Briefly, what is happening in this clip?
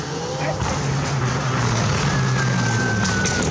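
Rally car engines revving high and dropping back again and again as the cars brake and accelerate through a gravel corner, one car after another.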